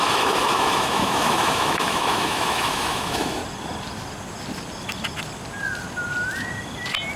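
Outdoor background noise, a steady rushing haze that drops away about three and a half seconds in; afterwards a bird calls in short wavy chirps, and a single sharp click about six and a half seconds in is the loudest sound.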